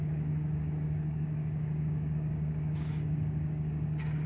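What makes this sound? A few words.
fire engine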